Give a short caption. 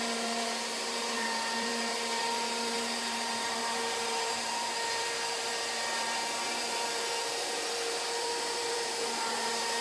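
Electric chainsaw on a Logosol chainsaw mill ripping a two-inch plank lengthwise off a squared log: a steady, even motor whine with the chain cutting wood.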